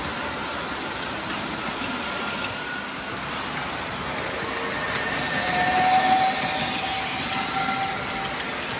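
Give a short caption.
Ride-on model trains rolling over floor-level track.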